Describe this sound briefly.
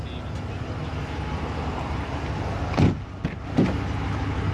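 A steady low vehicle hum, with several sharp clicks from the pickup truck's door latches and handles as its doors are opened.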